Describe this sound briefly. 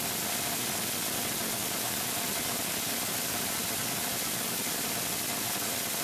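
Full-scale 3D-printed rotating detonation rocket engine combustor firing steadily during a hot-fire test: a loud, unbroken rushing noise with a steady tone running through it.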